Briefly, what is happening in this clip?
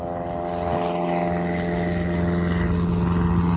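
Small single-engine, high-wing propeller plane flying low past, its piston engine and propeller buzz swelling to a loud peak. The pitch drops as it goes by.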